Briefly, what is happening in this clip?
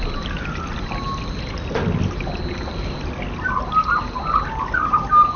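Steady trickling, pouring water.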